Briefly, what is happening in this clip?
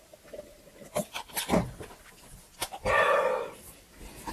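A person handling and drinking from a plastic cup.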